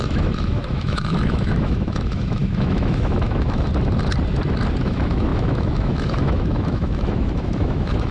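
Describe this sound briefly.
Wind buffeting a GoPro's microphone: a steady, loud rumble of wind noise, with a few sharp clicks scattered through.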